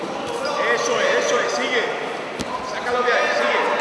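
Voices calling out across a sports hall, with a sharp knock just after the start and another about two and a half seconds in.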